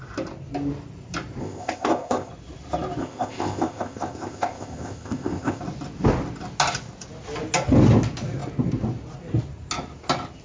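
Irregular clicks and knocks of a screwdriver and loose metal parts against a gas water heater's burner assembly and sheet-metal chassis while its screws are being worked, with two louder thumps about five and a half and seven and a half seconds in.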